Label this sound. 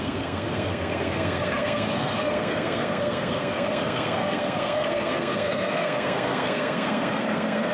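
freight train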